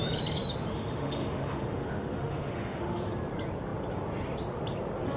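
Great-tailed grackles calling: a rising whistle about half a second in, then scattered short sharp chips. Under them runs a steady low hum of road traffic.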